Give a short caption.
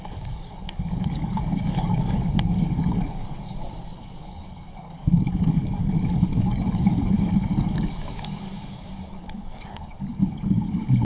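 Scuba regulator exhaust bubbles heard underwater through a GoPro housing: a low bubbling rumble in four bursts, one per breath out, with quieter gaps for the breaths in.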